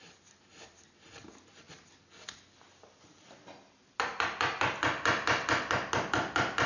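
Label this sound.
carving chisel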